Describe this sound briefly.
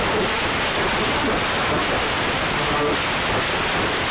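Loud, steady hiss of static-like noise, with faint traces of a voice underneath.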